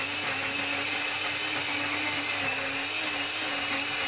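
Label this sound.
blender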